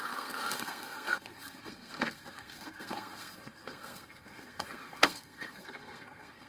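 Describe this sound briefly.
Electric motor and gear whine of 1/10-scale RC crawler trucks creeping over rock.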